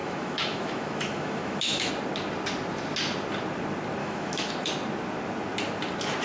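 Scattered sharp clicks and ticks of a click-type torque wrench and its ratchet head as the generator-cover bolts are run down and torqued to 55 inch-pounds, a few of them a second apart, over a steady background hiss.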